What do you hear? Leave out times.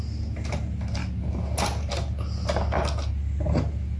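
Scattered light metallic clicks and knocks as a hand works the chain and clutch sprocket of a Stihl MS660 chainsaw, over a steady low hum.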